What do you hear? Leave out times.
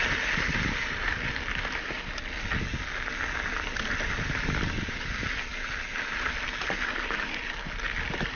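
Specialized Epic 8 Evo mountain bike rolling along a dirt desert singletrack: a steady hiss of tyres on dirt and gravel with small knocks and rattles from the bike, while wind buffets the microphone in low gusts.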